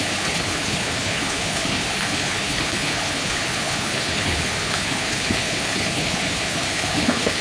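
Diced chayote squash sizzling steadily in a frying pan with a little oil, with a few light clicks near the end.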